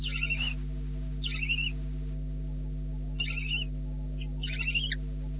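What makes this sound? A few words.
barn owl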